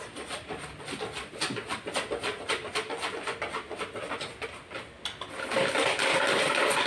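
Folded paper slips rustling and rattling in a clear plastic container as it is shaken and rummaged through, in quick rhythmic strokes that get much louder and busier about five and a half seconds in.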